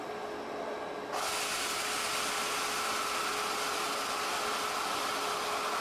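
A loud hiss of rushing air cuts in suddenly about a second in and then holds steady, with a faint high whine running through it.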